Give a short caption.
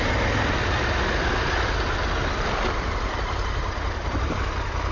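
Honda Africa Twin's twin-cylinder engine running steadily as the motorcycle rides a dirt farm track, under a heavy rumble of wind on the microphone.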